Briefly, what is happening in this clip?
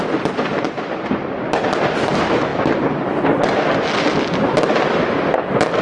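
Many fireworks and firecrackers going off at once: a dense, unbroken crackle of bangs and pops.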